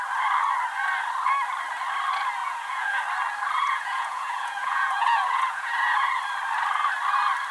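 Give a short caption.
A large flock of common cranes calling in flight, with many calls overlapping in a continuous chorus.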